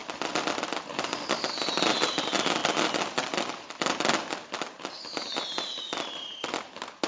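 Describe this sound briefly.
Town fireworks display heard from about 50 m away: a dense, continuous rattle of bangs and crackles.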